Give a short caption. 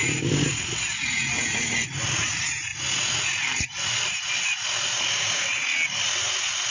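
Handheld electric angle grinder with a thin disc cutting into the metal shell of a motorcycle muffler, running as a steady high-pitched grinding screech with brief dips as the disc bites and shifts. The muffler is being cut open so its insides can be removed.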